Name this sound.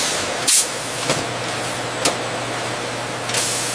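factory machinery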